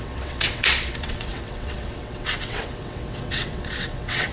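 A sharp click about a second in, then a few short, soft scratching strokes of a felt-tip marker writing on a paper sticky note.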